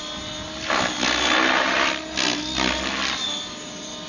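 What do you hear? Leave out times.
Forza 700 radio-controlled helicopter flying aerobatics: a whirring rotor whine that bends up and down in pitch, with loud whooshing surges from the main rotor blades as it flips and turns.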